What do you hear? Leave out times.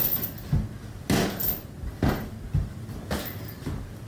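Punches and kicks smacking a hanging heavy punching bag.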